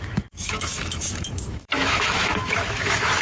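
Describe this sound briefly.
Hands squishing and turning raw chicken pieces with masala powder in a large aluminium cooking pot: wet squelching and rustling, with metal jingles from the bracelets and rings. The sound breaks off abruptly several times.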